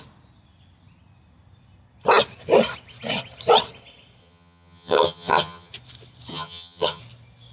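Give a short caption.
Carolina dog barking in play.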